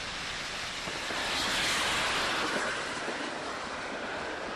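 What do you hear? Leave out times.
Steam locomotive 35028 Clan Line, a rebuilt Merchant Navy class Pacific, approaching and passing at speed with a train of Pullman coaches.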